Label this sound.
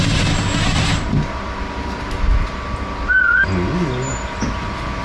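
cordless drill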